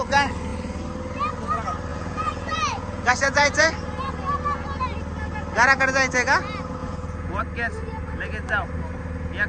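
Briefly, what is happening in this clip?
A boat engine running steadily with a low drone, with people talking over it.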